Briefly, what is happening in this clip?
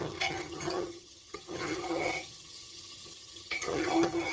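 Steel ladle stirring liquid in an aluminium pressure-cooker pot, scraping and clinking against the metal sides in several short bouts with pauses between.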